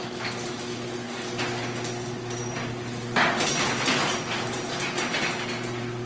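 Garage door opener motor running steadily as the sectional garage door rolls down its tracks, rattling, with a louder clunk about three seconds in. The clunk marks the sagging middle section still dropping as the door closes, though the popping is gone.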